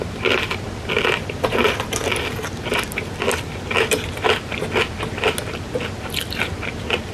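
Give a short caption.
Crunching and chewing of a crisp fried wonton.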